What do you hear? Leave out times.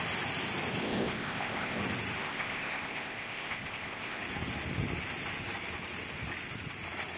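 Crushed stone ballast pouring and clattering out of a railway hopper wagon's bottom discharge chute onto the track, a steady rushing hiss.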